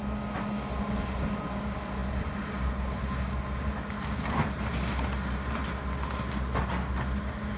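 Demolition machinery running steadily: the diesel drone of an excavator and a water-mist dust-suppression cannon, with a few sharp cracks and crunches as the excavator's grapple tears into the wood-frame house.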